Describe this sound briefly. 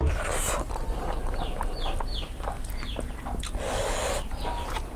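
Chickens calling in short, repeated high cries in the background.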